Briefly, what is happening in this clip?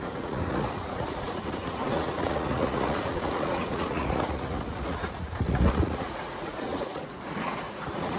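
Snowboard sliding and carving over packed snow, a continuous scraping hiss that swells and eases with the turns, mixed with wind buffeting the microphone.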